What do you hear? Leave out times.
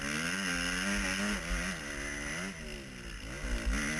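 Motocross bike engine revving hard and backing off as the rider accelerates along a rutted dirt track, the pitch climbing and dropping several times, with low rumbling buffeting on the bike-mounted camera's microphone.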